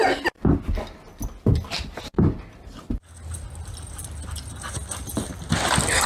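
A dog barking a few short, sharp barks, then a steady low rumble.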